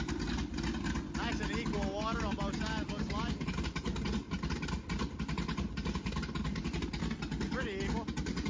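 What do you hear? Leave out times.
Skip White 551 hp small-block Chevrolet stroker V8 in a Donzi 16 running steadily on its first start-up, with cooling water splashing from the sterndrive onto concrete.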